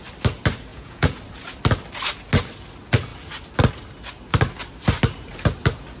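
Two basketballs dribbled on asphalt pavement: a steady run of sharp bouncing thuds, about two or three a second.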